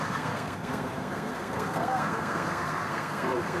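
International DT466 inline-six turbo diesel of a school bus running steadily at low revs, heard from inside the cab. Faint voices are heard in the background.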